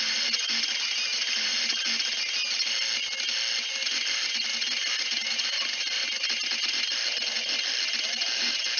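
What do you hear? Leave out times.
CNC spindle with a fine engraving bit running and cutting into a clear plaque: a steady high-pitched whine and hiss.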